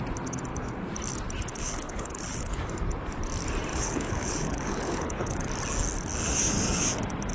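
Spinning reel cranked while playing a hooked fish, under a steady hiss of sea water and wind.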